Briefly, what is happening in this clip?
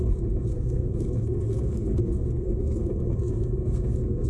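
Outrigger fishing boat's engine running steadily while the boat is under way, a continuous low drone with no change in speed.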